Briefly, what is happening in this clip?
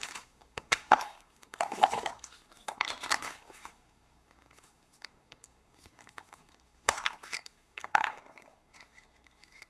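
Foil wrapper crinkling and tearing as it is peeled off a chocolate surprise egg.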